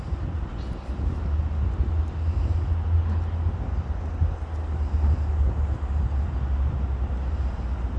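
Wind buffeting the microphone, a steady low rumble with no distinct events standing out.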